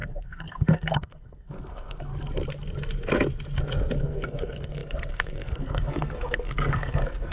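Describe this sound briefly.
Water sloshing and splashing.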